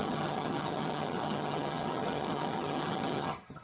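Handheld gas torch burning with a steady rush, shut off suddenly about three and a half seconds in.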